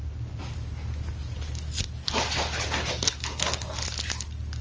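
Thin clear plastic wrapping crinkling and tearing as it is pulled off a pair of sunglasses: a few light clicks, then a dense run of crackles and snaps from about two seconds in until about four and a half seconds in.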